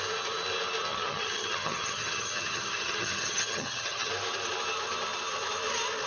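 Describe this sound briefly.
Dental lab micromotor with a straight handpiece spinning a carbide burr, grinding out the intake port of a chainsaw cylinder.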